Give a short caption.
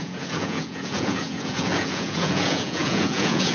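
Automatic car wash heard from inside the car: water spray hitting the windshield and body over a steady low hum, growing louder and busier with rapid irregular spatters.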